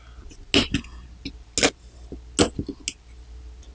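About four sharp, brief clicks spread out over a few seconds, as snap-fit flex-cable and coaxial connectors are popped off a smartphone's sub-board with a metal pry tool.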